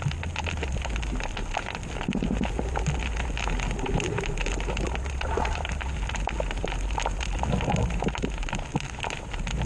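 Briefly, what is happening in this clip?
Underwater reef crackle heard from a camera below the surface: a dense, constant scatter of sharp clicks typical of snapping shrimp, with a few louder knocks.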